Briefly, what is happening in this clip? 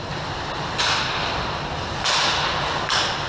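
Ice hockey skates scraping the ice.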